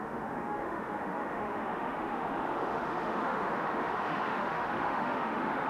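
Airbus A320-232's IAE V2500 turbofan engines running, a steady jet rumble with a held whine on top, growing slowly louder.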